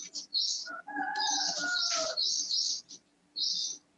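Birds chirping: a string of short high chirps, with a longer wavering call falling slightly in pitch between about one and two seconds in.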